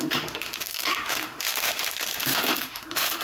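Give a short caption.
Thin clear plastic packaging crinkling and rustling in irregular bursts as fingers work to open a small bag.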